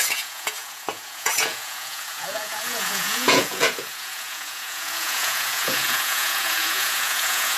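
Fried aubergine, green peppers and tomatoes sizzling in a metal pot, with a few sharp clinks and scrapes of a bowl and utensil against the pot in the first few seconds as the peppers go in. The sizzling grows louder about halfway through.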